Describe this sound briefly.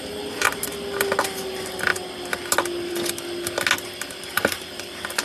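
Small LEGO 1x1 round tiles being pressed one by one onto the studs of a train track base.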